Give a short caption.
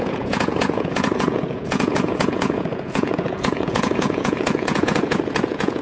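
Belt-fed machine gun firing close by in repeated bursts of rapid shots, with short pauses between bursts.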